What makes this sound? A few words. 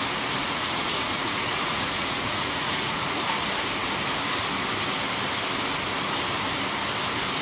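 rain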